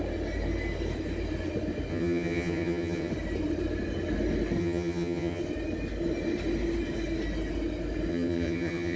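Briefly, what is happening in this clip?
A long train of stainless-steel passenger cars rolling past at speed: a steady rumble of wheels on rail with a faint high wheel squeal.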